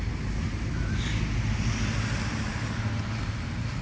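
A car driving past close by: its tyre and road noise swells about a second in and fades near the end, over a steady low rumble.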